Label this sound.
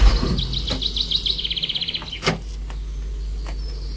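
birds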